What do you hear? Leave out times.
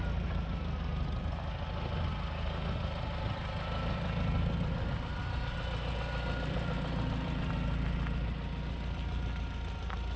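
Engine of a vehicle hauling a trailer load of scrap lumber, running steadily with a deep rumble and a faint wavering whine above it.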